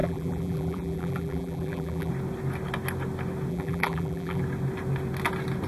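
Light, scattered clicks and taps of fingers handling wires and plastic parts inside a model kit's hull, over a steady low hum.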